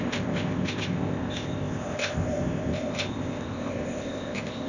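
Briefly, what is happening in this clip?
Indonesian economy-class passenger coaches rolling past on the track: a steady rumble broken by repeated clicks of the wheels over the rail joints.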